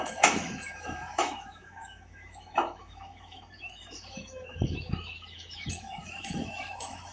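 A Sumitomo Link-Belt long-reach excavator working, its bucket and boom linkage giving irregular metallic knocks and clunks over a faint steady engine hum. The knocks are sharpest at the start and about two and a half and four and a half seconds in. Small birds chirp between them.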